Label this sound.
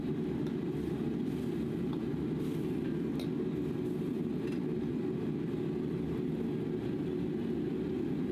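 gas burner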